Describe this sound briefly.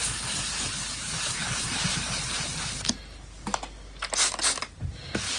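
Hand wet-sanding of a cured UV resin finish on walnut with a 1500-grit sanding sponge.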